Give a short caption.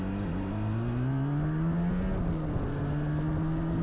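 Yamaha racing motorcycle engine heard from an onboard camera, its note climbing and falling as the bike accelerates and slows, with sudden drops in pitch at the gear changes, over a steady rush of wind and road noise.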